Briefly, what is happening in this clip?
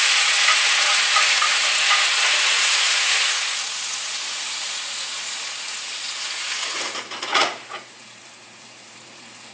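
Sweet potato leaves and vegetables sizzling as they are stir-fried in a hot cast-iron skillet, with a wooden spatula clicking and scraping against the pan in bursts.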